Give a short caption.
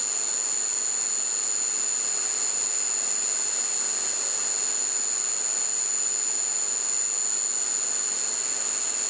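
CNC mill spindle running at high speed with a small end mill cutting a selector-lever blank: a loud, steady, high-pitched whine over cutting noise.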